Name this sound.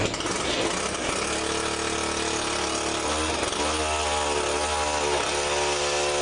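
ice auger engine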